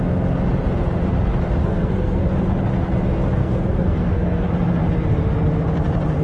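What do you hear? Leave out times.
2020 Ski-Doo Expedition Xtreme snowmobile's 850 E-TEC two-stroke engine running at a steady cruising speed under way.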